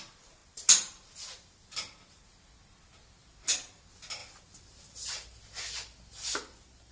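Scattered sharp clicks and knocks, about a dozen at irregular intervals, from a stationary edge belt sander being handled at its table and switch box while its motor is not running.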